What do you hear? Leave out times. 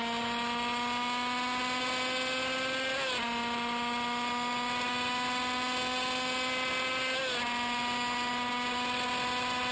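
Kreidler Van Veen 50cc single-cylinder two-stroke racing engine at high revs, heard from on board.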